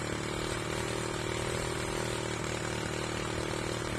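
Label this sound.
small engine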